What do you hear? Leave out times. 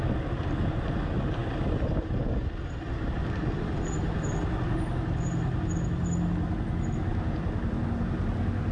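Car driving slowly along a street: steady engine hum and road noise heard from inside the car.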